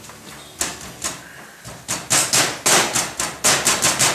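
Wooden meat mallet pounding a pork loin cutlet on a cutting board, beating the edges of the rolled meat shut around the ham-wrapped cheese. A couple of separate knocks come in the first second and a half, then after a short pause a quick, even run of blows at about five a second.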